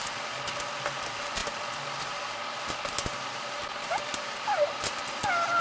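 Small plastic Lego bricks clicking and rattling as pieces are picked from a loose pile and handled, over a steady electrical hum. In the second half, a few short high whines that bend in pitch.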